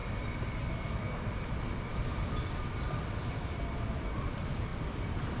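Steady outdoor background noise: an even low rumble with no distinct events, and a few faint high chirps.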